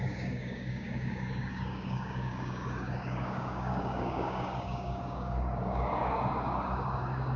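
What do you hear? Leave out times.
Natural-gas paratransit minibus engine idling with a steady low hum.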